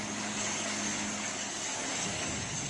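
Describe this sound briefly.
Mobile waste shredder, screen and conveyor picking line running together on diesel power: a steady engine drone under constant rattling and clattering of wood and demolition debris.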